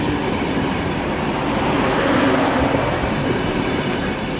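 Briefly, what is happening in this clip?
Passenger coaches of a departing express train rolling past, their wheels rumbling steadily on the rails.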